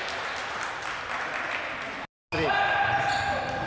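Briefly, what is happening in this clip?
Futsal game in an echoing sports hall: the ball is kicked and bounces on the hardwood floor while players and onlookers shout.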